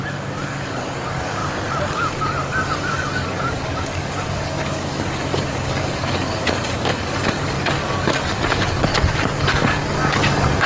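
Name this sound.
footsteps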